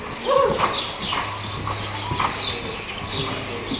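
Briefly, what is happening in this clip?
Two-year-old American Paint Horse filly loping under saddle on soft arena dirt: faint, muffled hoofbeats.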